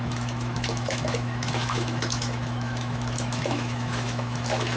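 Irregular light clicks and taps in small clusters over a steady low hum.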